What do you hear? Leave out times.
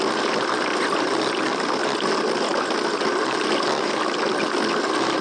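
Small boat motor running steadily with a buzzing hum that sounds like a fly.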